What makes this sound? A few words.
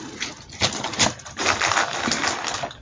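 packaging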